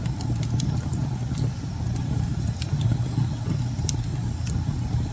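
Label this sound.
fire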